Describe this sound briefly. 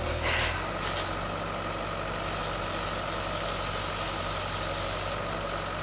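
Bobcat E42 compact excavator's diesel engine running steadily while the machine works, its low note swelling several times, with a steady higher whine above it. A few brief knocks and scrapes come from the bucket and thumb working at the logs and brush.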